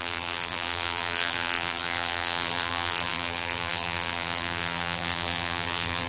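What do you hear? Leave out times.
Heavy rain pouring steadily.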